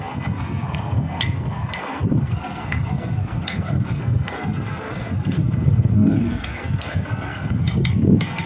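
Plastic spoon stirring wet yoghurt chaat in a glass bowl, with a dozen or so sharp clicks of the spoon striking the glass, over a constant low rumble.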